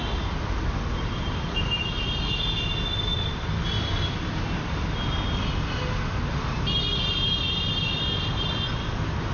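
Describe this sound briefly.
City road traffic: the steady rumble of auto-rickshaws, motorbikes and cars.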